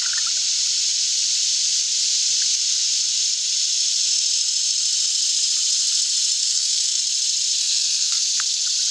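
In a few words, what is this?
paddle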